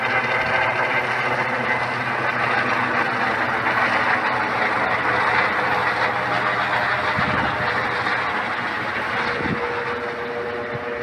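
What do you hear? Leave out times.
Eurocopter EC135 air ambulance helicopter flying overhead and climbing away: steady turbine whine and rotor noise.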